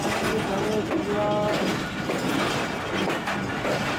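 Passenger train coaches rolling along the track, heard from an open carriage doorway: a steady running rumble with irregular clacks of the wheels over rail joints. A short call from a voice comes through about a second in.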